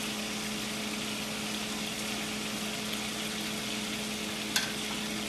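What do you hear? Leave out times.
Fish fillets frying in oil and melting butter in a skillet on a gas burner: a steady sizzle.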